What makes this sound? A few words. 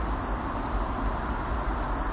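songbird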